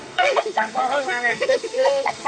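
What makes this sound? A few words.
chicken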